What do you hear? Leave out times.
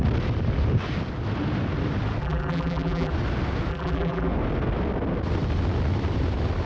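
A car driving along a road, heard through a microphone mounted on the outside of the car: wind rushing over the microphone, with tyre and road noise over a low, steady engine hum.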